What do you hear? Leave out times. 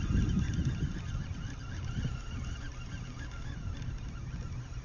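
Yamaha 25 hp two-stroke outboard motor running steadily at trolling speed, an even drone.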